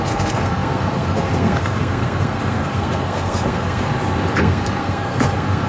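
Sparse keystrokes and clicks on a laptop keyboard, with two sharper clicks a little under a second apart near the end, over steady room noise and a faint hum.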